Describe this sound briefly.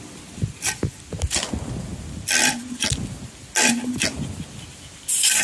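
Hands handling a plastic computer cooling fan from a power supply: irregular clicks, taps and rattles of the plastic blades and frame.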